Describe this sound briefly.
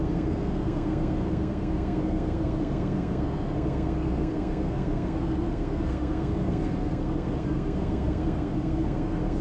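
Cabin noise of a Boeing 777-300ER in its climb after takeoff: its GE90 engines and the rushing air outside make a loud, steady drone with a constant low hum.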